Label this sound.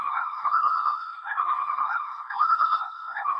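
loon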